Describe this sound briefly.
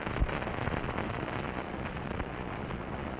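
Hiss and crackle of an old 1940s film soundtrack.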